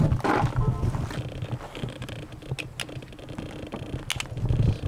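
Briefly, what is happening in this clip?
Footsteps on grass and the rustle and handling noise of a handheld camera.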